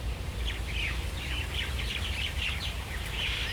湖埔路, Lieyu Township - Birds singing
Birds singing, Traffic Sound, Dogs barking
Zoom H2n MS+XY